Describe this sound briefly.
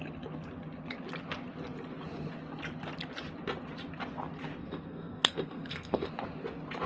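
A person eating pasta with chopsticks: slurping noodles and chewing, with scattered sharp smacks and clicks.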